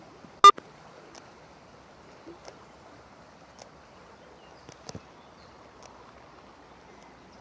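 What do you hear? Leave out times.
Flowing stream water, a steady rushing noise.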